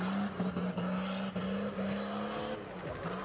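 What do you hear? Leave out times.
Nissan Patrol 4x4's engine working hard as it climbs a steep muddy slope.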